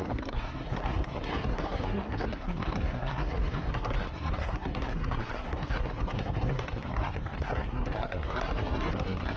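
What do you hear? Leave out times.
Heavy wind buffeting on the microphone of an action camera riding on a galloping racehorse, a steady low rumble broken by many quick knocks and thuds from the hoofbeats and the jolting of the camera.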